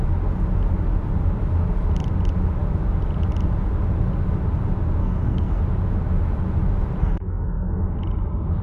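Cabin noise of a third-generation Nissan X-Trail at about 80 km/h on studded winter tyres: a steady low hum from the tyres coming through poorly insulated wheel arches. Near the end the hiss above the hum drops away suddenly, leaving the low rumble.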